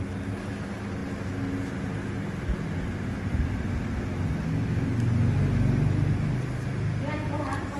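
Low steady hum with muffled voices in the background, swelling a little past the middle; a clearer voice comes in near the end.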